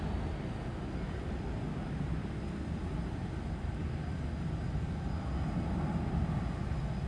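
Boeing 737-800 with CFM56-7B turbofan engines at takeoff thrust, climbing away after takeoff: a steady low rumble of jet engine noise.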